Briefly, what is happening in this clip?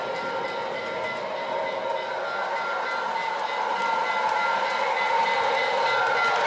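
Lionel Santa Fe model train, a diesel locomotive pulling passenger cars, running on its track: a steady rolling clatter with a thin high whine.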